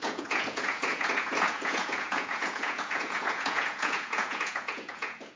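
Audience applauding, many hands clapping together, fading out near the end.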